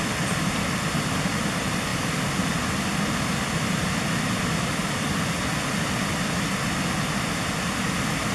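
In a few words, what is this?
river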